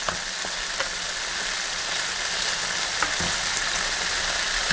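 Marinara sauce with sardines sizzling steadily as it heats in a nonstick skillet, with a few light clicks of the spatula against the pan.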